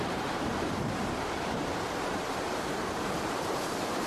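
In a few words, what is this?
wind and sea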